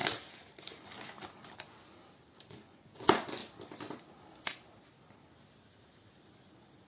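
A paper banknote rustling as it is folded and slipped into a ring binder's plastic pocket, with soft handling noises and a few sharp clicks and taps, the loudest about three seconds in, then near silence.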